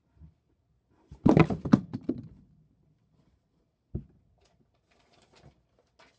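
A quick cluster of loud thumps and knocks, then a single sharp thump a few seconds later, followed by soft rustling and shuffling, as a person moves about and handles things.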